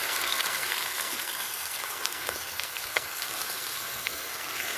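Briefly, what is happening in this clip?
Marinated chicken pieces sizzling as they go into hot mustard oil and fried spice paste in a metal kadai.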